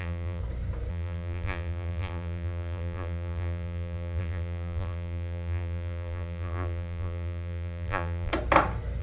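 Light scattered clicks and taps of a small screwdriver and wire working a terminal screw on the Honeywell VISTA 21iP alarm panel's terminal strip, with a louder cluster of clicks near the end. A steady low hum runs underneath.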